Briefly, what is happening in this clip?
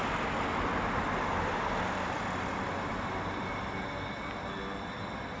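Road traffic passing, with cars swelling and fading several times, over a steady low drone that fits the military helicopter circling overhead.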